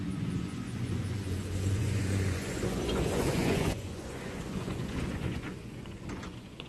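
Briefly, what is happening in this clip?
A full-size truck's engine running as it drives across the grass.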